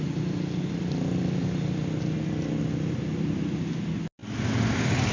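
Steady low rumble of road traffic and running engines, cutting out for an instant about four seconds in.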